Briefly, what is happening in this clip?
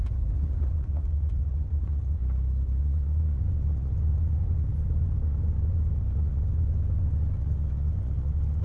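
Cessna 172 rolling out on the runway after landing, its engine at idle under steady wind and tyre rumble.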